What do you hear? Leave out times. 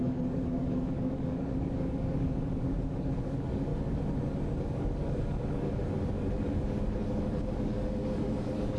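Carriages of a metre-gauge steam train rolling past close by with a steady low rumble.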